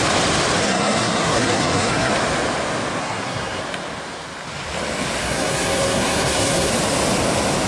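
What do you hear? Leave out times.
Sea surf washing onto a pebble beach.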